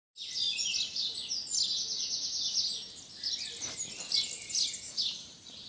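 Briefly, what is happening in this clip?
Morning chorus of many birds chirping at once: a dense, unbroken mass of short high-pitched calls.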